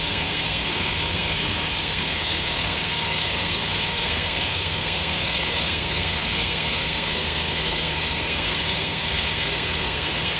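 Water running steadily from a kitchen faucet into the sink, an even hiss.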